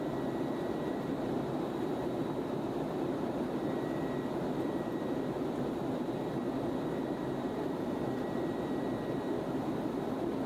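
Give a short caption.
Steady cabin noise of a jet airliner in flight, heard from a seat beside the wing: the turbofan engines and airflow make an even rush.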